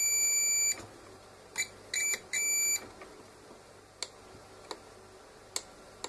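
Multimeter's continuity buzzer beeping while a multicooker control-board push button is pressed between the probes. It gives one beep of about a second, then three short broken beeps, the sign of a button that does not respond properly to pressing. Two faint clicks follow later.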